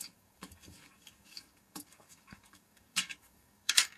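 Hand screwdriver with a socket bit undoing a bolt from a diesel heater's burner casting: scattered light metallic clicks and ticks, with two louder clicks about three seconds in and near the end.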